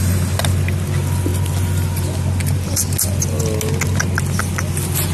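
A puppy eating dry dog kibble from a plastic cup: scattered, irregular crunches and clicks, with a cluster about three seconds in, over a steady low hum.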